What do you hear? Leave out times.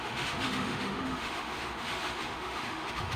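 Plastic-gloved hand crinkling and squishing a chopped malunggay patty mixture in a bowl, over a steady rough background noise.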